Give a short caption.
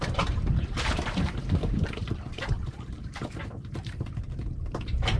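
Wind buffeting the microphone and water slapping against the hull of a small outrigger boat at sea, with a steady low rumble and scattered short knocks and splashes.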